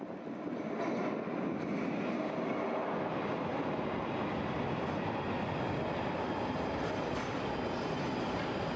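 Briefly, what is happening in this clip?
London Underground Northern Line 1995 Stock train running into the platform and slowing to a stop, a loud steady rush of wheels and running gear.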